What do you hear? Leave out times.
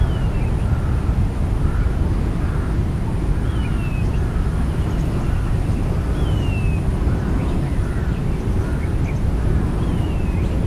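Wetland ambience: several birds calling in the background with short repeated notes and falling whistled slurs, over a steady low rumble.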